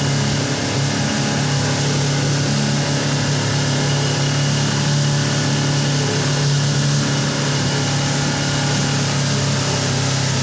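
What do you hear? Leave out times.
Boat outboard motor running steadily at cruising speed, a loud, even hum over the rush of water from the wake.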